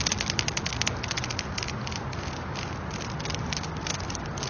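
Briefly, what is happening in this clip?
A cicada's distress buzz as it is gripped by an attacking wasp: harsh, high-pitched bursts that come and go irregularly.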